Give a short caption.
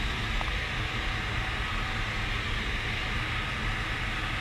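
Steady drone of an Air Tractor AT-802's single turboprop engine and propeller in flight, heard from inside the cockpit.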